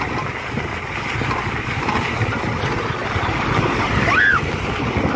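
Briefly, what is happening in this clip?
Wind and road noise from riding on a moving bus along a dirt road.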